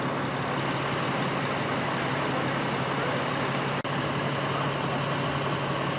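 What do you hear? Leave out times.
Idling engines of emergency vehicles, a fire-department ambulance and fire engine, making a steady hum.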